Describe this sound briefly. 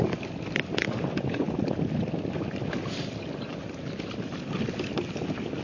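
Wind rumbling on the microphone over water lapping around a small wooden boat.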